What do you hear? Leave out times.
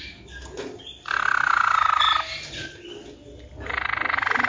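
Yellow Waterslager canary singing.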